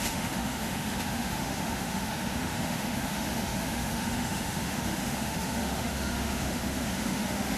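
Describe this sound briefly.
Tenax Maxwind battery-electric walk-behind sweeper running steadily as it sweeps leaves off asphalt.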